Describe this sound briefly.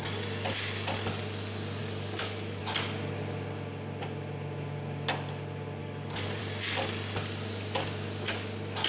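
TC-1 jacquard loom running.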